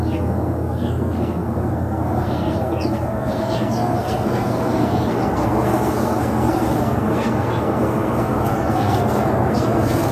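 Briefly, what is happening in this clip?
Steady low hum and rumble, with faint, short high ticks scattered through it.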